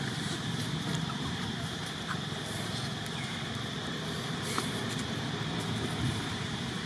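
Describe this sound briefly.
Steady outdoor background noise: a low rumble with a steady high hiss over it, and a few faint clicks.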